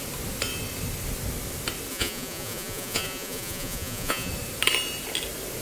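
Light metallic clinks of a thin round mild steel bar being handled against an anvil: a few scattered taps, each with a short ring, and a small cluster of them about four and a half seconds in.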